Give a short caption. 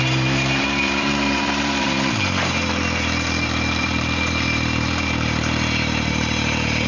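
Polaris RZR Turbo S side-by-side's turbocharged twin-cylinder engine running under light throttle as it drives up onto a car trailer, the revs rising and falling.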